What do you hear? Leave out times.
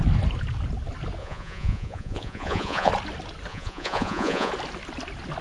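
Double-bladed kayak paddle strokes, the blades splashing and dripping into the river several times.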